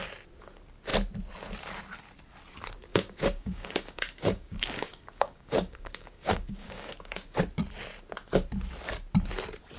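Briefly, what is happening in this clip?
Hands kneading, pressing and stretching a sticky slime mixed with eyeshadow and glitter, giving a fast, irregular run of wet clicks and pops with sticky tearing as it pulls apart.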